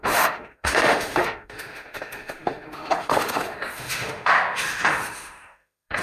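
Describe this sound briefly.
A wide spatula pushed in repeated strokes over fiberglass wall canvas laid on wet glue on a drywall window reveal, smoothing it flat. Each pass gives a scraping rub. The strokes come irregularly.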